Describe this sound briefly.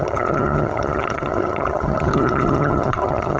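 Underwater sound through a snorkeler's camera.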